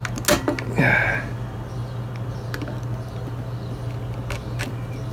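Needle-nose pliers working a shift-cable housing ferrule into a road bike's shifter: one sharp click about half a second in, a brief rasp just after, then a few faint ticks of metal on plastic.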